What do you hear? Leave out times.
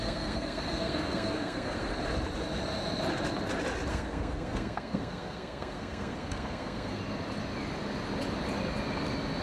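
Bombardier Flexity Berlin low-floor tram rolling through a curve, its wheels squealing with a steady high tone over the running rumble.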